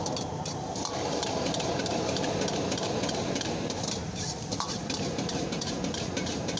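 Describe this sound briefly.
High-powered gas wok burner running steadily.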